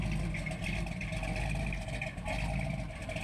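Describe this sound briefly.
First-generation Chevrolet Camaro's LS V8 running at low revs as the car pulls slowly away.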